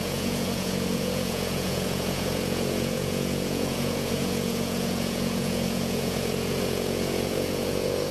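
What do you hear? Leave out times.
Heavy-duty 3+4 blade chaff cutter running steadily under load, chopping dry straw as bundles are fed in: a continuous mechanical drone with a constant hiss of cut fodder.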